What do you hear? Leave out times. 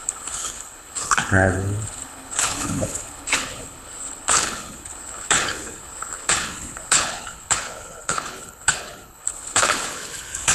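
A blade hacking at bamboo stems.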